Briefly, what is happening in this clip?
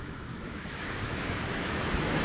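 Ocean surf: low waves breaking into foam and washing up the beach.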